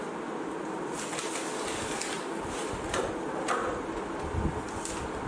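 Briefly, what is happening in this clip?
Cardboard battery carton being opened by hand.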